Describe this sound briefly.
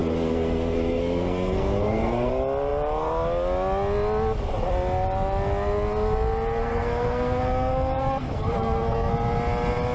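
Suzuki GSX-R 600's inline-four engine heard from the rider's seat.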